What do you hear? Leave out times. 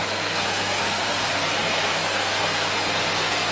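A Numatic Henry cylinder vacuum cleaner running steadily: a constant rush of air through the hose over a low, even motor hum.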